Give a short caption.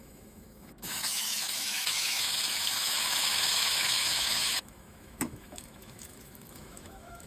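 Hot oil sizzling as tempeh and salted fish deep-fry, heard in three separate stretches that start and stop abruptly.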